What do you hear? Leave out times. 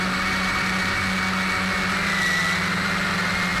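Quadcopter's electric motors and propellers buzzing steadily, heard from on board, with the pitch wavering and stepping up and down as the throttle changes in flight.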